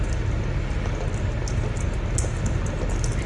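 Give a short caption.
Old English sheepdog puppy chewing and pawing a plastic ball toy: scattered soft clicks and taps.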